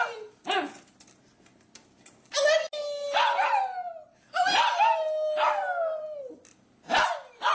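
A man yodeling and a small white Maltipoo howling along with him: a run of about five long, wavering calls that slide down in pitch, with short pauses between them.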